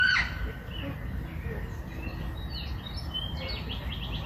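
A bird calling: one clear chirp that rises and falls just after the start, then fainter chirps, over faint outdoor background noise. A quick run of ticks comes near the end.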